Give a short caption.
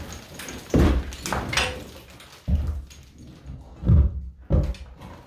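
Hammer blows chipping stucco off a wall.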